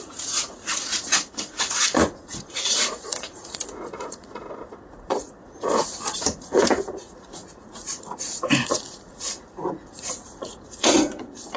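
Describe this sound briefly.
Hand tools and metal parts clinking and knocking at irregular intervals during engine disassembly.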